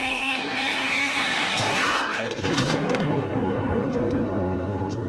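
A man's long, high, strained scream, held steady for a couple of seconds and breaking off in a short falling cry, as he is being choked. A low, dense rumble follows.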